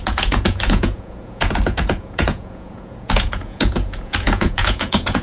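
Typing on a computer keyboard: quick runs of keystrokes in three bursts with short pauses between them.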